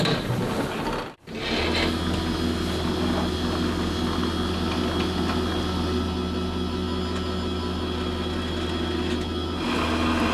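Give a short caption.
Electric anchor winch motor running steadily with an even hum as it works the anchor rope.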